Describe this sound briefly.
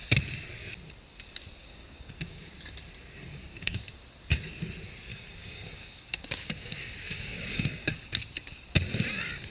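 Skateboard riding a wooden mini ramp: the wheels roll with a continuous rumble, broken by many sharp clacks as the trucks and tail hit the ramp and coping.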